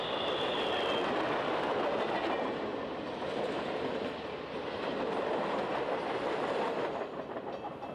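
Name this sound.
train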